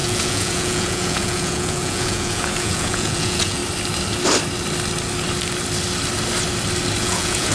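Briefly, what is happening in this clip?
Pork belly sizzling steadily in a frying pan, over a steady low hum.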